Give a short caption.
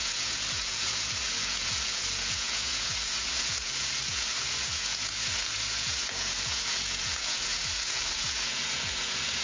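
Sliced mushrooms, diced bacon and chopped onion frying in a stainless steel pan, a steady sizzle.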